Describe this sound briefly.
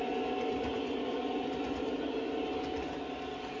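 O gauge three-rail model freight train running past at steady speed.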